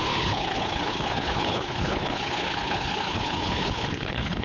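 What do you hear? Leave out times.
Racing kart engine heard from on board at speed.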